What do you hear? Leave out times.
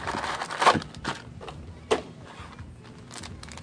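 Foil trading-card booster packs crinkling and being torn open by hand, with cards rustling between the fingers in short irregular bursts.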